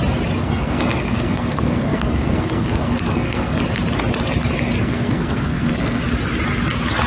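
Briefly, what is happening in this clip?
Steady rain falling on wet leaves and ground, with scattered single drops tapping sharply close by.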